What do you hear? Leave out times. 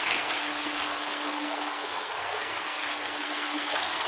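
Lionel O gauge model trains running on three-rail track.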